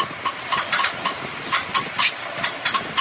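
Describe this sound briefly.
Cylinder head surfacing machine.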